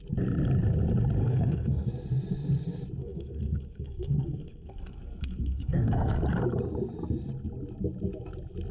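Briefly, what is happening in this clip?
Scuba regulator breathing recorded underwater.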